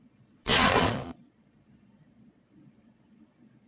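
A single bow shot about a second in: one sudden, loud burst of noise from the bowstring's release and the arrow's flight, dying away within about half a second.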